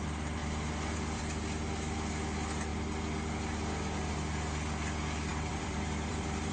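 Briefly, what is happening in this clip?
GL&D Fusion Motor Evo 6-inch towable woodchipper running with its diesel engine at steady working speed while it chips brush.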